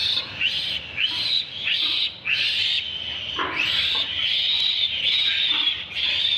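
Piglet squealing loudly in distress while held upside down by its hind legs for castration. It gives a run of short, high-pitched squeals about twice a second, then one long unbroken squeal from about halfway in.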